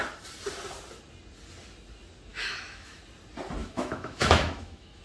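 Knocks, bumps and rustles from handling long wooden trim boards and moving about on the kitchen counter. The loudest is a heavy thump about four seconds in, with another knock near the end.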